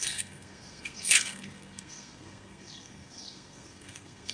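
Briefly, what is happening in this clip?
Small birds chirping over and over, quick high chirps that drop in pitch.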